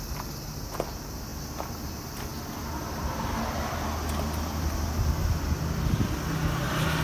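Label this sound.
vehicle engine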